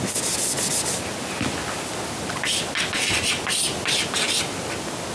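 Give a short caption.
Chalk writing on a chalkboard: faint, scattered taps and short scratches of chalk strokes.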